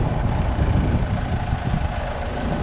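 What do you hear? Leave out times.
Motorcycle running along a road, its engine under a constant rush of wind noise.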